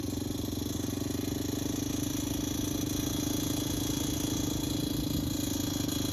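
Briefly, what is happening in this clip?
Motorcycle engines running steadily while riding.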